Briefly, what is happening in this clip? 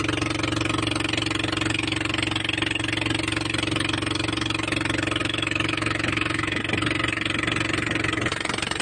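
Outrigger fishing boat's engine running steadily under way, a deep, even hum, with water rushing along the hull.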